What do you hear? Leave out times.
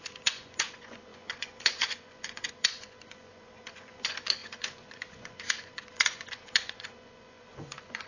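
Plastic parts of a Transformers Sixshot toy clicking and snapping as it is handled and transformed.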